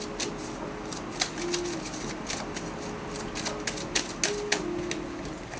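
Tarot cards being shuffled by hand: a run of quick, irregular clicks and snaps.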